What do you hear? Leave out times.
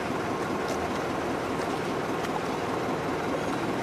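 River boat's engine running steadily under way, heard on board as a constant drone with a rushing noise over it.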